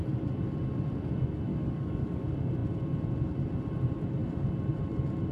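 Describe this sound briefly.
Steady drone inside a jet airliner's cabin during the climb after takeoff: engine noise and rushing air, with faint steady whining tones above it.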